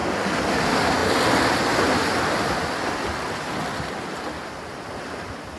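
Small waves washing in among dark shoreline rocks: one wash swells to its loudest about two seconds in, then slowly ebbs away.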